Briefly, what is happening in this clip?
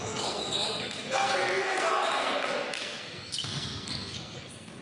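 Basketball game in a gym: a ball bouncing on the hardwood court among people's voices, all echoing in a large hall.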